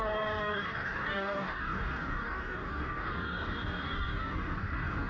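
Motorcycle riding through city traffic: steady engine and road noise with wind rushing over the microphone.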